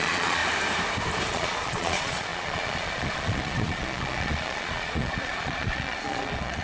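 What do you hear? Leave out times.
Express passenger train hauled by a WDM-3A diesel locomotive passing at speed: a loud, steady rush of wheels and coaches.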